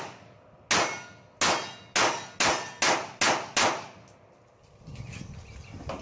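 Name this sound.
gunshot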